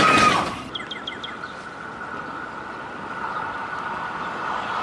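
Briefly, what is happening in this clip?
A wooden shed dropped from a raised forklift smashes onto the pavement.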